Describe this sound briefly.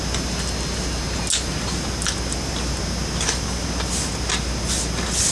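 Mouth sounds of a person eating soft stuffed bread close to the microphone: scattered wet smacks and clicks.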